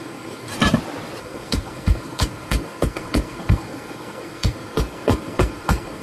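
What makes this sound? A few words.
hoe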